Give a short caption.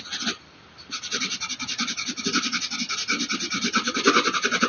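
Colored pencil scratching faintly on paper in stretches of short shading strokes, with a few brief clicks of the pencil or hand on the table.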